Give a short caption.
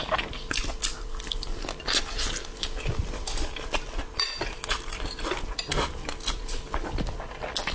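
Close-miked eating: biting and chewing a rolled flatbread wrap, with many short wet crunches and mouth clicks.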